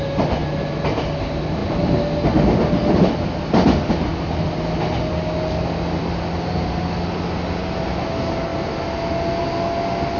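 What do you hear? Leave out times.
Meitetsu 6500 series electric train running: the rumble of wheels on rail under a faint motor whine that slowly rises in pitch as the train gathers speed.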